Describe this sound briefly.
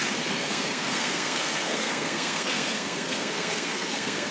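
Steady machinery noise of a running dog food production line, from electric motors, conveyors and fans, with a few sharp clicks scattered through it.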